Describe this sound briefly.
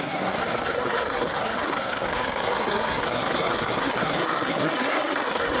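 Mercedes-Benz Sprinter 313 CDI's 2.1-litre four-cylinder diesel idling steadily.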